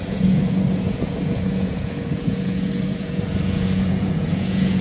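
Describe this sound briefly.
Compact rice combine harvester's engine and threshing machinery running steadily as it cuts rice.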